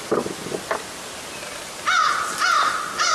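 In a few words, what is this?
crow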